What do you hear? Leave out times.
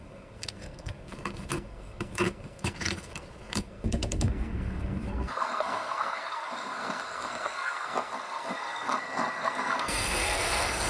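Clicks, taps and scrapes as a rusted scale model car body is handled and its old paint is scraped off with a metal blade.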